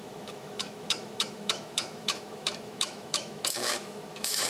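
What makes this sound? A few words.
welding arc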